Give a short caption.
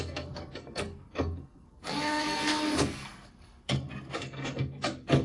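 Knocks and clicks of metal parts being handled as chrome feet are fitted to a stainless-steel appliance base.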